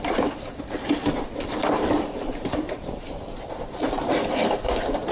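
Cardboard box insert rustling and scraping while a metal detector's plastic and metal parts are handled and lifted out of it, with small irregular knocks and one sharper knock about one and a half seconds in.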